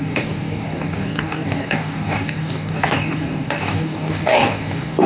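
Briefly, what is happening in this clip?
Wooden chopsticks stirring chicken wings in beaten egg and tapioca starch in a glass bowl, with irregular clicks and taps of the chopsticks against the glass. A steady low hum runs underneath.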